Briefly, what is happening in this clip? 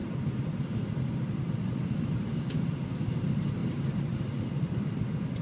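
Shinkansen running at about 290 km/h, heard inside the passenger cabin as a steady low rumble.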